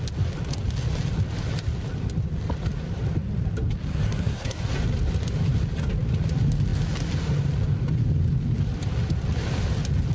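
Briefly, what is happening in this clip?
Heavy rain pelting the roof and windshield of a moving car, heard from inside the cabin, with many sharp drop impacts over the steady low rumble of the car and road.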